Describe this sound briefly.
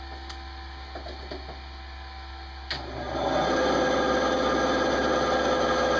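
Power cable plugs being connected.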